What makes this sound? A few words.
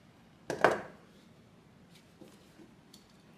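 hole punch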